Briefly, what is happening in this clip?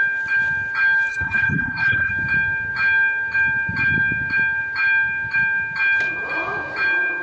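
Railway level crossing warning bell ringing with steady repeated strikes, signalling a train approaching or passing.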